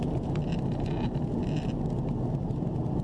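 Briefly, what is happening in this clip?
Steady in-flight cabin noise of an Airbus A330-300 with GE CF6 turbofans in descent: airflow and engine sound heard through the cabin wall, deep and even.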